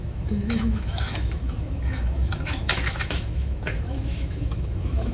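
Scattered light clicks and taps of a small gooseneck LED sewing lamp being handled and repositioned on an industrial sewing machine head, with a cluster of sharper clicks about two and a half seconds in, over a low steady hum.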